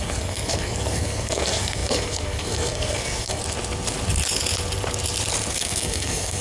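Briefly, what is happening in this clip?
Dry leaves and twigs crackling and rustling as a vervet monkey forages through leaf litter with its hands, in scattered small clicks and rustles.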